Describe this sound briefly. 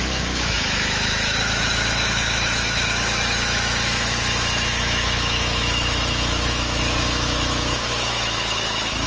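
50cc four-stroke engine running steadily on hydrogen gas with its air intake blocked off. Its note changes several times as the carburettor is worked by hand.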